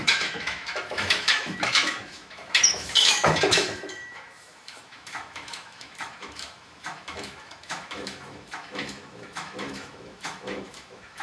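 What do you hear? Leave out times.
Irregular metallic clanking, knocking and rattling with short squeaks as a Jeep 4.0L engine is hoisted out of the engine bay on a hydraulic shop engine hoist.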